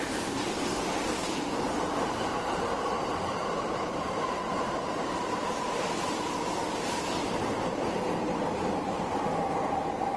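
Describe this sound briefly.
JR East E001-series TRAIN SUITE Shiki-shima passing through a station without stopping: a loud, steady running noise of wheels on rail, with a thin whine that slowly falls in pitch as the cars go by.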